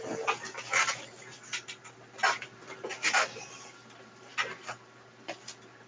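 A handful of light clicks and knocks, the two sharpest about a second apart in the middle, over a faint steady hum.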